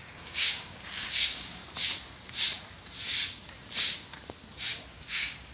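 Regular scuffing footsteps on brick paving, about three every two seconds, each a short hissy scrape.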